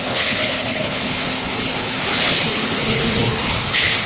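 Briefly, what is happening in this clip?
Welding robot's arc hissing and crackling steadily over a low machine hum.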